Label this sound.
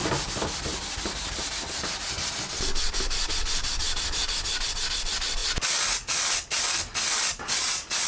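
spray can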